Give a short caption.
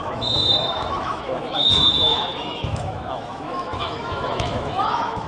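Indoor volleyball-hall ambience: overlapping voices of players and spectators, with volleyballs thudding and bouncing on the court at irregular moments.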